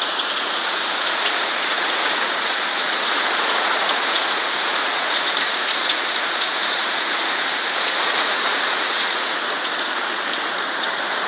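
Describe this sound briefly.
Steady rain falling in a rain storm, heard from under a garage awning, with many individual drops ticking close by.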